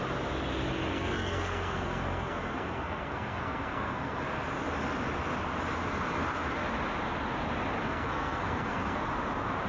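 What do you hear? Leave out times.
City street traffic: a steady rush of road noise with several cars passing.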